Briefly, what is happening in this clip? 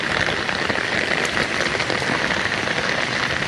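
Steady rain falling on wet ground and puddles.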